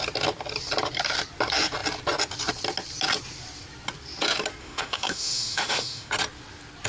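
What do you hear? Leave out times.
Flat metal spoon scraping thick, fresh frost off a freezer's walls and floor.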